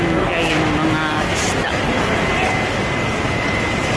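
Busy market-hall crowd noise: steady background chatter of many voices, with a single sharp click a little under two seconds in.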